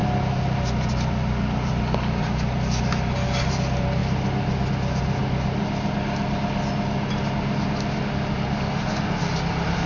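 A steady low mechanical hum, with faint scattered rubbing and clicking as a rubber garage-door seal is pushed and worked into its aluminium track by gloved hands.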